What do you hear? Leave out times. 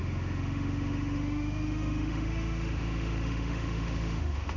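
ATV engine running as the four-wheeler is ridden along a dirt trail, its pitch rising and falling with the throttle.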